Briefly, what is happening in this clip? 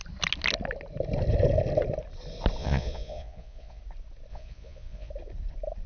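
Diver's scuba regulator heard underwater through the camera housing: three long bursts of bubbling exhalation, with muffled water noise between them.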